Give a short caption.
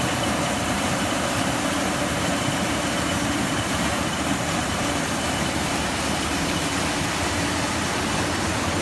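Kartar Crop Cruiser combine harvester running while harvesting standing maize: the steady drone of its diesel engine and threshing machinery.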